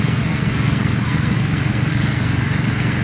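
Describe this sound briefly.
Steady low rumble of outdoor background noise, even throughout, with no birdsong or distinct events.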